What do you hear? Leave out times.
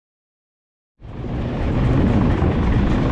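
A motor vehicle's engine running loud and close.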